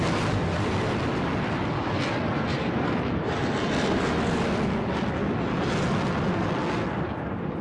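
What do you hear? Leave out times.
Twin-engine Sukhoi Flanker fighter jet flying a display overhead.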